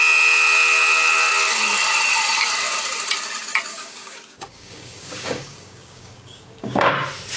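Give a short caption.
Einhell benchtop bandsaw cutting a wooden axe-handle blank.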